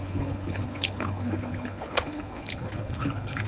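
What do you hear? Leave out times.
Close-miked eating of rice and curried meat by hand: wet chewing and biting with many sharp mouth clicks and smacks.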